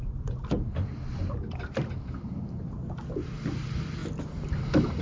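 Sounds aboard a small fishing boat at anchor: a low steady rumble with a light hiss, and scattered light knocks and clicks, the loudest about five seconds in.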